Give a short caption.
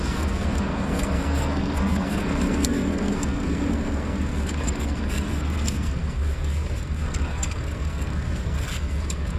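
Steady low rumble from a bicycle ride recorded on a handlebar-mounted camera: wind on the microphone and the bike's vibration as it rolls over paving, with frequent small clicks and rattles from the bumps.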